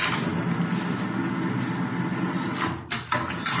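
Steel tube being bent around the scroll die of a hand-operated bending machine: a steady grating of metal on metal for about three seconds, then a few sharp metallic clicks near the end.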